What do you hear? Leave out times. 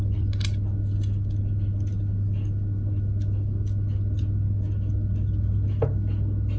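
Small plastic LEGO pieces being handled and pressed together while building the City sports car set: scattered sharp clicks and taps at irregular intervals.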